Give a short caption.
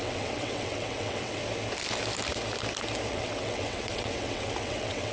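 A snack bag of Tapatio Hot Fries crinkling as it is handled.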